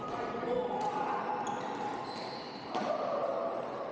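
Badminton rackets striking shuttlecocks, a run of sharp cracks from several courts, echoing in a large sports hall; one strike about three seconds in stands out as the loudest.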